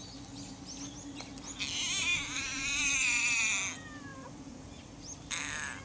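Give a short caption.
A domestic cat meowing over and over: a dozen or so separate meows, some short and rising.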